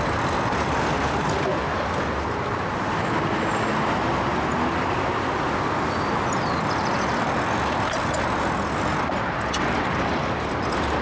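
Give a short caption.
City street traffic.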